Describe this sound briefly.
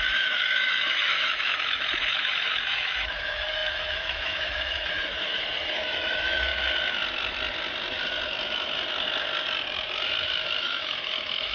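Electric motor and gearbox of a homemade 1/10-scale RC Jeep Rubicon crawler whining steadily as it drives over dirt and gravel, the pitch wavering up and down with the throttle.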